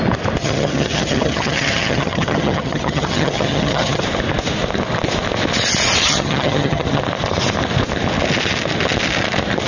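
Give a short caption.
Fireworks going off without pause, near and far: a dense barrage of rocket bursts and firecrackers crackling and banging.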